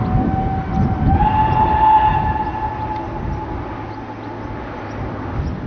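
Steam whistle of the Prussian T18 tank locomotive 78 468, one long blast. It steps up slightly in pitch after about a second and fades away over the next few seconds, over a low rumble.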